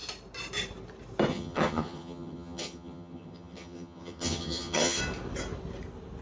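Tableware clinking and knocking as food is served and eaten: utensils striking plates and serving dishes in a string of sharp clinks. The loudest clink comes about four and a half seconds in and rings briefly.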